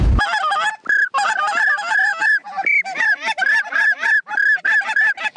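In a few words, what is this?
goose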